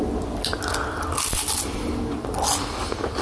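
Crisp strawberry creme wafer cookie being bitten and chewed: a few short crunches, the loudest about one and a half seconds in.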